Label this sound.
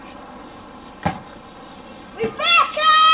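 child shout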